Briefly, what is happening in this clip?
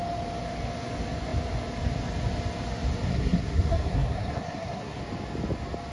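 Electric inflatable blower running with a steady whine, keeping a bounce house inflated.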